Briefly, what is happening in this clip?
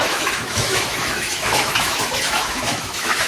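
Rubber boots wading through shallow water on a mine gangway floor: a steady run of sloshing, splashing steps.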